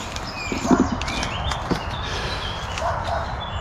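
Footsteps on dry leaf litter and twigs, with scattered crackles, and a few bird chirps in the background.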